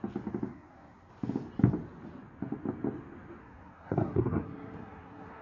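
Distant fireworks going off: four clusters of rapid bangs and pops, about a second apart.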